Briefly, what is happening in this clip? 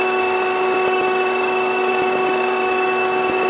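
Steady drone of the twin-engine Piper Aztec's engines and propellers, both running again after the left engine's restart. It is an even hum with several constant tones, heard from inside the cabin.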